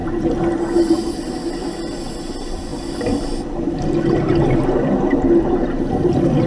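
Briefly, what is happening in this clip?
Scuba diver breathing through an open-circuit regulator underwater.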